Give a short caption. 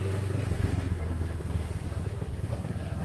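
Small motorcycle engine running steadily as it is ridden along, a low even hum whose note shifts slightly a few times.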